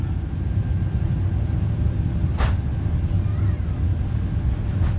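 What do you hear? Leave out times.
Boeing 747-400's Rolls-Royce RB211 engines at takeoff power with the rumble of the takeoff roll, heard inside the cabin.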